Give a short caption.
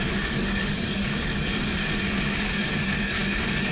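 BMW F 650 GS motorcycle riding at a steady pace, its engine running evenly under a constant hiss of wind and road noise.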